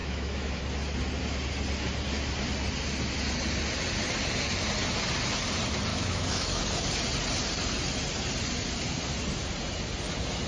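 City bus pulling in to the stop on a wet street, its engine and tyre noise swelling to their loudest a little past halfway.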